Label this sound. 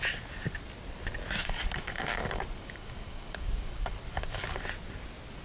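handling noise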